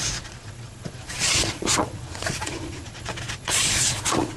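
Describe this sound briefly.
Pages of a thick hardcover coloring book being turned by hand: faint paper swishes and rustles, several in a row at uneven intervals.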